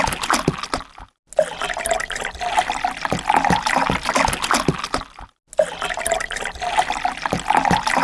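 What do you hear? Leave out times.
Water splashing and sloshing as a penguin swims. The sound comes in four separate stretches broken by short silences, and each stretch begins with a sharp click.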